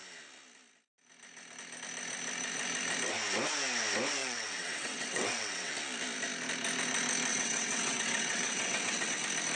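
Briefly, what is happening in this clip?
Husqvarna 572XP two-stroke chainsaw engine running after a rebuild, its throttle blipped several times with the revs falling back toward idle after each blip.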